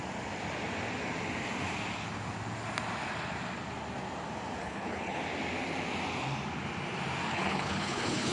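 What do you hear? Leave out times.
Street traffic noise: the steady sound of vehicles on the road.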